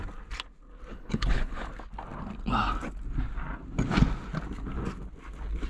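A person breathing hard while crawling through a narrow tunnel, with hands, knees and clothing scraping and knocking on the loose dirt floor in uneven bursts.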